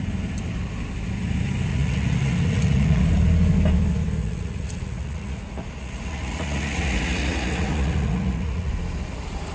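Motor vehicles driving past, heard from inside a parked car: a low engine rumble swells up to its loudest about three and a half seconds in and fades, then a second vehicle swells past with tyre hiss around seven and a half seconds in.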